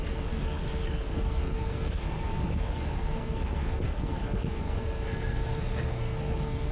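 Ship's engine and machinery running steadily at sea: a deep rumble under a constant two-note hum.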